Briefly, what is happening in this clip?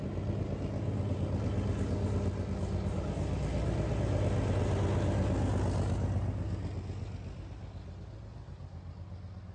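Class 37 diesel locomotive running hard as it passes at close range.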